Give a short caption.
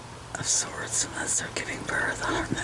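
A person whispering in three short stretches, quiet and hissy, over a faint steady low hum.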